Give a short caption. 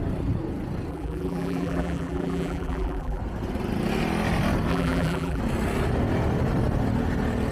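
City street traffic: vehicle engines running and passing under a constant deep rumble.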